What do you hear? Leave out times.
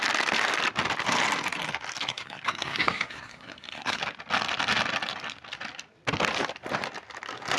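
Foil potato-chip packets crinkling and rustling as they are opened and shaken out, with the chips clattering onto a steel plate.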